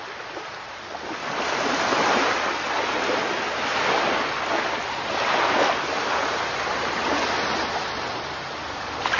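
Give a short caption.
Airliner cabin noise during the climb after takeoff: a steady rushing hiss of airflow and jet engines.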